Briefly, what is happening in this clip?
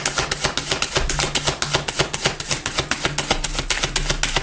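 Tarot cards shuffled by hand.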